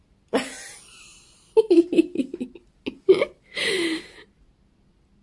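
A woman's wordless excited reaction: a sharp gasp about half a second in, then short bursts of giggling and a falling "ooh" near the end.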